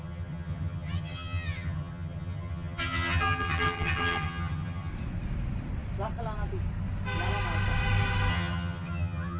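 Two long honks of a vehicle horn, starting about three and about seven seconds in, each held for over a second. A short rising-and-falling call comes about a second in, over a steady low rumble.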